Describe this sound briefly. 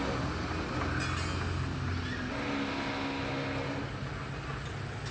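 Heavy diesel engine of earthmoving machinery running and working.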